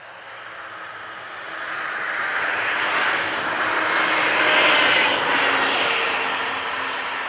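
A vehicle passing by: a steady noise that swells to a peak about four and a half seconds in and then fades.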